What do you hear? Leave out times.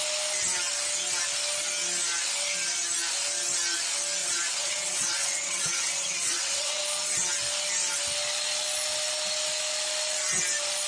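Electric angle grinder with a disc grinding into wood, its motor whining steadily under load with a slight waver as the disc bites.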